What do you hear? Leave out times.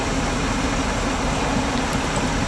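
Steady low rumbling background noise with a light hiss and no distinct events.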